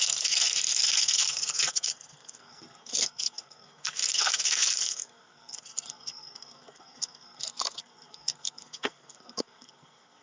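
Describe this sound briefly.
Plastic supplies and containers being handled and set down on a shelf: scattered light clicks and knocks.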